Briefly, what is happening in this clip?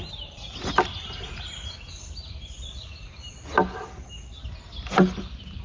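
Knife cutting through eggplant onto a wooden cutting board.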